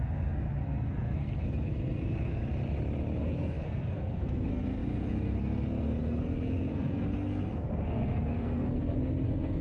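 Motorcycle engine under hard acceleration, its pitch climbing in each gear and dropping at two upshifts, about halfway through and near the end.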